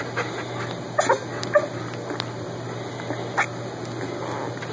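Newborn Old English Sheepdog puppies squeaking faintly, with a few brief high squeaks about a second in, just after, and again past the three-second mark.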